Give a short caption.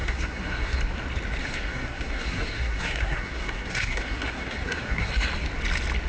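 Choppy sea water sloshing and splashing against a camera held at the surface: a steady, muffled low rumble with scattered small splashes.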